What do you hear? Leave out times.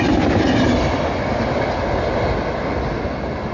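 Passenger coaches of a locomotive-hauled train rolling past.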